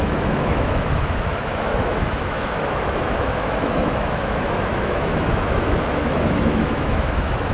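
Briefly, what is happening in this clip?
Steady rushing of the 9/11 Memorial pool's waterfall, water pouring down the pool walls, with wind buffeting the microphone.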